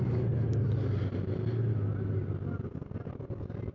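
Honda Gold Wing motorcycle's flat-six engine and road noise: a steady low hum that fades away over a few seconds as the bike slows in traffic.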